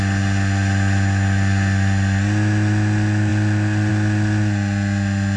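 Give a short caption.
Electric motor and propeller of a HobbyZone Super Cub LP RC plane in flight, recorded on board: a loud, steady hum-like whine whose pitch steps a little up and down a few times as the throttle is changed.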